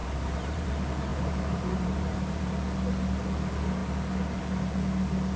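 Steady low hum with a constant hiss over it, with no distinct events.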